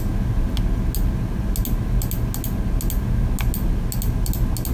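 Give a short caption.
Clicking at a computer.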